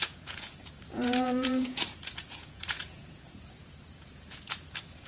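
Plastic speed cubes, a 3x3 and a 6x6, being turned by hand: scattered sharp clicks and clacks of the layers snapping round. A child's short steady hum about half a second in.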